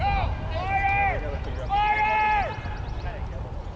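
Three drawn-out, high-pitched shouts from voices at a youth rugby game, the loudest about two seconds in, over a steady low rumble.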